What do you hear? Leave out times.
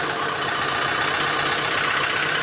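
LOVOL 1054 tractor's diesel engine running steadily, with no change in speed.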